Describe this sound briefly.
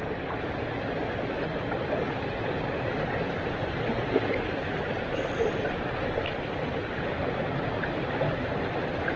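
Shallow mountain stream running over rocks: a steady rush of water.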